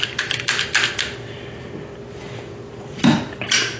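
Firearm parts of an LWRCI SMG45 clicking and knocking as they are handled and fitted during reassembly. There is a quick run of light clicks in the first second or so, a short pause, then two sharper clicks near the end.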